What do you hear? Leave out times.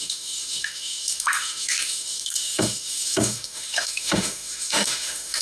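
Steel wool scrubbing a wet cleaver blade in a plastic tub of iron(III) chloride solution, rubbing off the oxide layer between etching passes: wet squishing and dripping with a string of knocks.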